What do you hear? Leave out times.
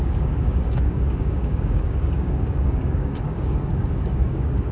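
Steady low road and engine rumble inside a moving car's cabin at highway speed, with a few faint clicks.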